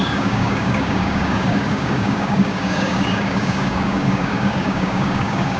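Steady low background hum under an even hiss, with no distinct event.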